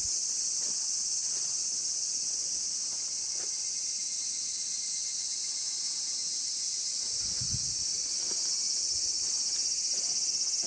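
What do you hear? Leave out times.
Dense, steady, high-pitched chorus of summer insects without a break.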